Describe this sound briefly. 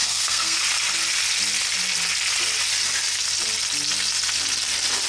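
Chicken breasts searing skin side down in salted butter in a nonstick frying pan: a steady, even sizzle as the skin browns.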